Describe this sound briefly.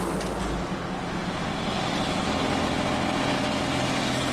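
Heavy diesel trucks passing along a road, their engine drone and tyre noise continuous and shifting in pitch.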